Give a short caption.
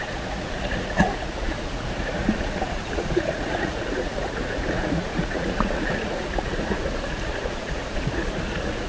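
Muffled underwater sound of shallow sea picked up by a camera held below the surface: a steady wash of water noise with a few scattered small clicks.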